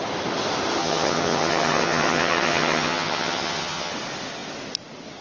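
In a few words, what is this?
surf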